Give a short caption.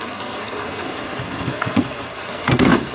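Electric motor and geared drivetrain of an Axial SCX10 RC rock crawler with portal axles whining steadily as it crawls up a rock.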